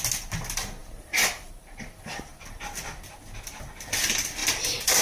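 A small dog sniffing and panting at close range, with scattered light clicks. A brief louder rustle comes about one and a half seconds in, and a noisier stretch near the end.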